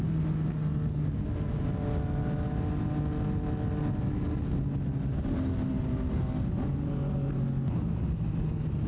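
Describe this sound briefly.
Yamaha MT-09's three-cylinder engine through a Yoshimura R55 slip-on exhaust, running under way on the road.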